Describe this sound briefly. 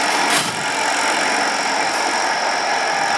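Horn of a WAP-7 electric locomotive, its last note dropping in pitch as the engine passes.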